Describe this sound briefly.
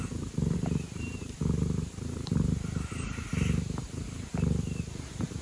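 A Ragamuffin cat purring, a low, faint rumble that pulses in and out in an uneven rhythm.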